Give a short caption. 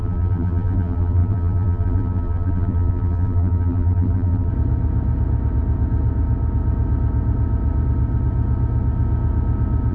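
Class 66 diesel-electric freight locomotive heard from inside the cab while running: the steady drone of its two-stroke V12 diesel engine with a steady whine on top.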